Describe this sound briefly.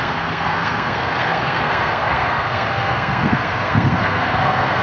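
A steady drone of a distant engine, with wind on the microphone.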